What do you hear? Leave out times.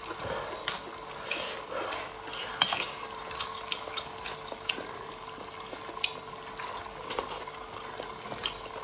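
A plastic spoon stirring and scooping in soupy hot pot in a plastic container: scattered small clicks and liquid sloshing.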